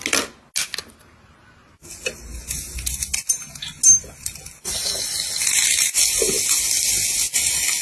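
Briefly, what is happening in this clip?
Close eating sounds: food being torn apart and crunched.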